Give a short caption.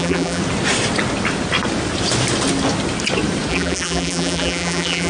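Hands mixing and eating rice from steel plates, with scattered light clicks and chewing.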